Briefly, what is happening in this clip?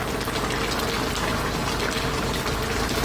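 Coconut-milk curry simmering in a wok on the stove: a steady, fine bubbling hiss.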